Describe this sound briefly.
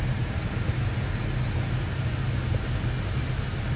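Steady low roar of airflow and engines inside an Airbus A320-family airliner's cockpit during descent on approach, unchanging throughout.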